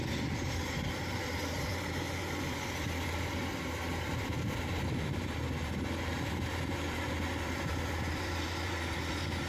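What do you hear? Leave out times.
Kubota DC-105X combine harvester running steadily as it cuts and threshes standing rice.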